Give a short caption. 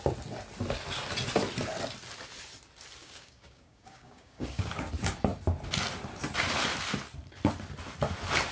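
Cardboard boxes being handled and pulled out of a shipping carton, with bubble wrap crinkling and rustling and a few soft knocks of cardboard.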